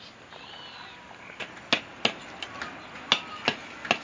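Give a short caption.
Knife point tapping and scraping at the eye of a husked coconut to bore a hole through the shell.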